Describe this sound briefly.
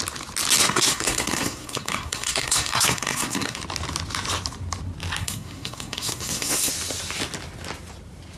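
A clear plastic sleeve crinkling loudly in sharp crackles as it is torn open to get the print inside out.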